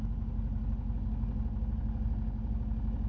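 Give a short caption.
Jeep engine running at crawling speed through a flooded mud trail, heard from outside the vehicle's window.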